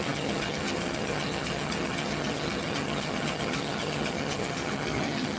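Class 455 electric multiple unit standing at the platform, its onboard equipment giving a steady hum with a fast, even ticking of about six a second.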